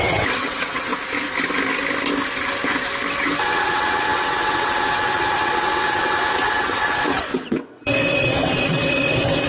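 Handheld electric mixer running steadily with a motor whine as its beaters whip eggs and sugar into a pale, fluffy foam in a glass bowl. The sound breaks off briefly about seven and a half seconds in, then runs on.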